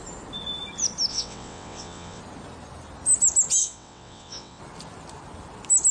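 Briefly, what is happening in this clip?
Songbird singing.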